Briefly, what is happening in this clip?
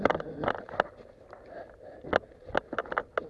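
Airsoft guns firing: scattered sharp shots.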